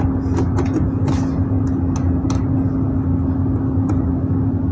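Light clicks and taps of hands handling an LED lamp panel, its wires and plastic housing, most of them in the first half, over a steady low hum.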